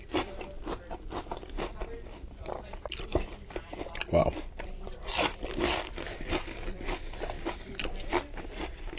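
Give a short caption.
Close-miked crunching and chewing of a crisp battered, deep-fried onion ring.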